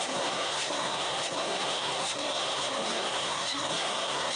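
A 2005 Mercury Sable's 3.0-litre V6 engine is being revved up and down in quick repeated throttle snaps, roughly twice a second. The snaps force a rich mixture to test whether a downstream oxygen sensor stuck at a lean reading will respond.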